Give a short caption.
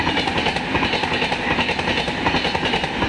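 An express train's coaches rushing past at speed, their wheels clattering fast and rhythmically over rail joints and points.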